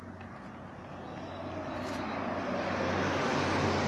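Street traffic noise: a motor vehicle's sound growing steadily louder over the last couple of seconds, as if approaching, over a low steady hum.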